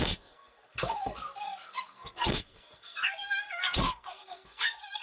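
Sped-up, chipmunk-high children's laughter and squeals during a play fight, broken by about four loud thumps from the tussle, roughly a second and a half apart.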